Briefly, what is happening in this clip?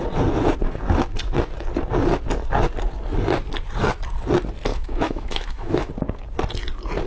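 Shaved ice made with matcha and milk powder being bitten and chewed: steady, dense crunching with many sharp crackles and snaps.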